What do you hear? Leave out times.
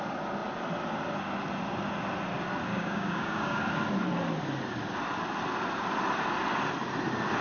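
Heavy truck engine running under load while the truck drives through a fast river, over a rush of water.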